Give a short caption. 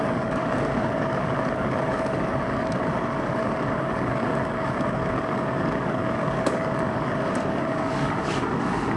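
Bernz-O-Matic propane hand torch firing into a small pipe furnace: a steady roar of flame.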